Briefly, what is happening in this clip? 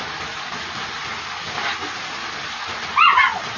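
Water pouring down steadily and splashing into a shallow pool.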